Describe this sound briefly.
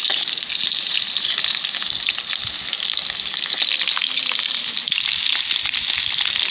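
Food frying in a pan: a dense, steady sizzle full of fine crackles.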